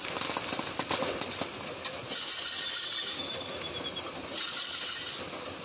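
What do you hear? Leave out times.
A pair of racing bulls hauling a heavy wheeled wooden-and-iron frame round a circular dirt track. The rolling frame and the hooves make a continuous rumbling clatter.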